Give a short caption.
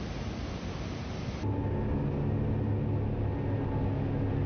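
A steady rushing noise.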